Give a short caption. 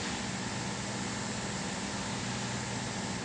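Steady machine noise: a continuous low hum under a broad hiss, with a few brief louder swells.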